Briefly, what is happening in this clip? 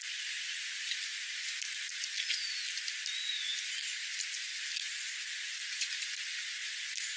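Small birds feeding on seed on gravel: scattered sharp pecking clicks over a steady hiss.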